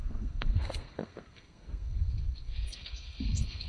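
Low buffeting rumble on the microphone in two stretches, with a few scattered light clicks and rustles, while an angler plays a fish on a hard-bent rod.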